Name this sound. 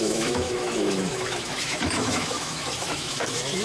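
cat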